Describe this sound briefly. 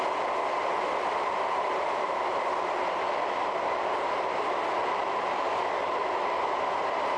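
SMRT C151 metro train running at a steady speed, heard from inside the passenger car: an even rumble of wheels on rail with a steady high hum over it.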